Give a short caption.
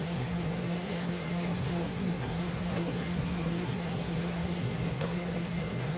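A steady low hum with an even hiss behind it, and a few faint clicks.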